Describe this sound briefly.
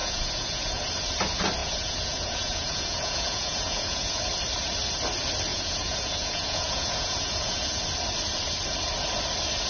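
A steel pot of leeks and rice sizzling and steaming over a strong charcoal stove, making a steady hiss.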